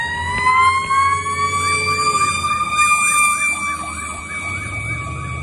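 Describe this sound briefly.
Fire engine siren.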